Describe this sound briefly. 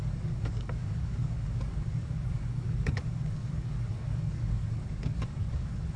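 Steady low background hum, with a handful of short, sharp clicks scattered through it as a command is entered on a computer.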